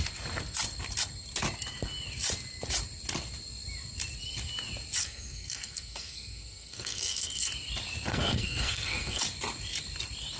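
A machete cutting and peeling the husks off bitter bamboo shoots: sharp snaps and cracks at irregular intervals, about one every second or two.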